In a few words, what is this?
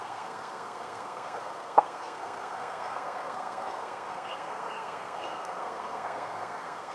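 outdoor ambience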